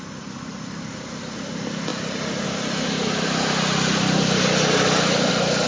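A motor vehicle passing by: a low engine hum swells to a peak about four and a half seconds in, then fades away.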